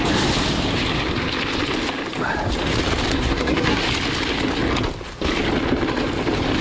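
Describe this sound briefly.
Electric mountain bike ridden fast down a wet gravel trail: continuous rush of wind on the microphone mixed with tyres running over gravel and the bike rattling.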